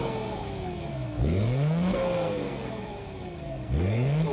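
A car engine revved hard twice, each rev climbing quickly in pitch and then dying away over a second or two.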